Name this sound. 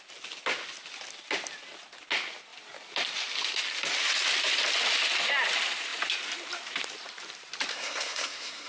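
chopping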